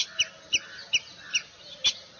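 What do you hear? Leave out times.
Common redshank calling: a few short high notes.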